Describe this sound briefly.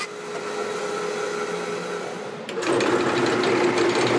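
A bandsaw runs steadily.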